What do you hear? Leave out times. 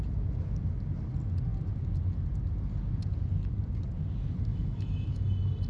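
Kittens chewing and smacking on soft wet cat food close up, with scattered wet clicks from their mouths, over a steady low rumble. A few short high chirps come and go.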